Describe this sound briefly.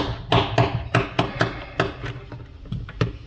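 A quick run of sharp clicks and taps from hands handling a plastic dock casing and a small screwdriver on a silicone work mat.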